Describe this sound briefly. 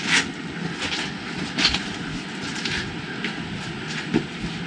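Steady rush of falling water, with a handful of short taps and scuffs scattered through it.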